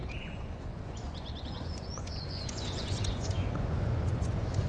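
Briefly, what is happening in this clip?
Outdoor ambience with birds calling: several short phrases of rapid high repeated notes, some ending in a glide, over a faint steady background noise, with a few faint scattered clicks.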